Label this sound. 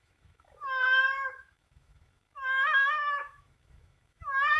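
cat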